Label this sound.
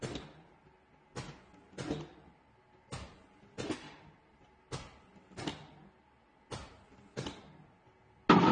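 filling machine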